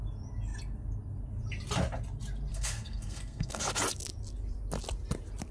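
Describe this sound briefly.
Scattered, irregular sharp clicks and taps over a steady low hum.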